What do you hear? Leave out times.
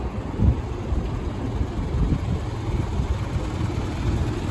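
City street traffic: cars and buses passing on a multi-lane road, a steady low rumble of engines and tyres with wind on the microphone.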